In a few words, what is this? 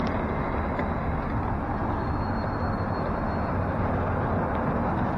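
street traffic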